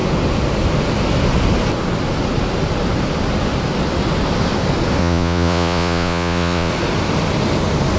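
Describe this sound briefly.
Heavy winter storm surf breaking on a beach break: a steady, unbroken rush of crashing waves and whitewater.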